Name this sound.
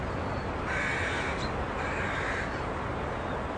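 crow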